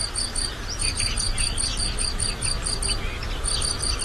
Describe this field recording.
Sunny afternoon in Miedniewice near Warsaw. Oktava MK-012 pair in ORTF, Fostex FR2LE.